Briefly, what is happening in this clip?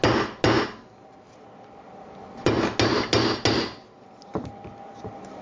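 Mallet striking a steel rivet-doming setter to dome a copper rivet post over a steel block: six evenly spaced blows, a pause, five quicker blows.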